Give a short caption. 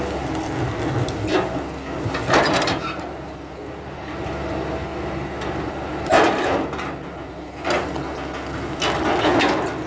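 Hitachi hydraulic excavator's diesel engine running steadily while its bucket strikes and crushes a felled coconut palm trunk, giving sharp knocks and wood cracking about half a dozen times.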